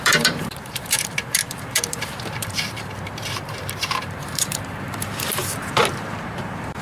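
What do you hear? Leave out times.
Wrench turning a 12 mm nut off the alternator's back terminal: irregular metallic clicks and clinks in short runs.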